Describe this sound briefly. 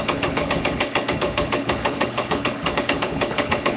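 Nerf Rival Prometheus blaster firing full-auto.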